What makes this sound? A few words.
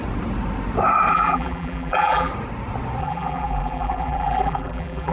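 human voice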